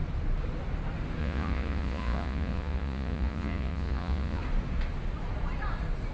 SiPing Park, Taipei - in the Park
Sitting in the park, In children's play area, Environmental sounds, Motorcycle sound, Traffic Sound, Binaural recordings, Zoom H4n+ Soundman OKM II
6 February, ~17:00